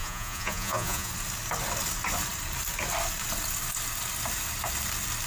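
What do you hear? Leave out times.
Sliced chorizo sizzling in oil in a nonstick wok, with a wooden spatula tapping and scraping against the pan as it is stirred.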